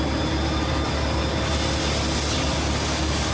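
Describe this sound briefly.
Narrowboat's diesel engine running steadily at low revs, a constant low hum that shifts abruptly in tone a few times.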